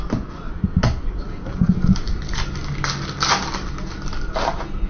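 Foil trading-card pack wrapper crinkling and tearing in the hands in several irregular bursts, with a few soft knocks from handling about two seconds in.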